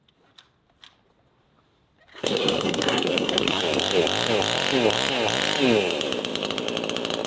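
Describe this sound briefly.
New Proyama 68cc two-stroke chainsaw being pull-started.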